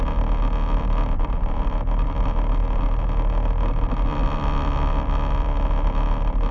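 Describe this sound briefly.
Quad bike engine running steadily as it rides along, its note shifting a little with the throttle, with some wind on the microphone.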